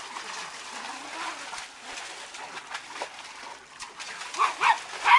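Yorkshire terrier barking in three quick, high yaps near the end, the last the loudest, over a steady hiss of spraying water.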